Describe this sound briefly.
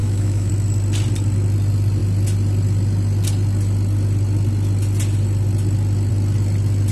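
Steady low machine hum from a laser cutter's running equipment, with light scattered clicks of thin plywood ornaments being moved on its metal honeycomb bed.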